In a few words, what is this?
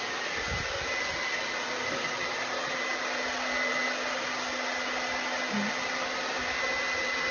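water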